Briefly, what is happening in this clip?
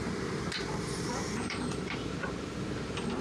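A heavy diesel engine running steadily, with a few sharp metal clinks and knocks from hand tools such as a steel bar and shovel.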